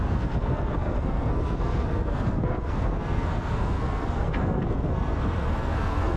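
Steady wind buffeting the microphone of a moving motorcycle, with engine and road noise underneath.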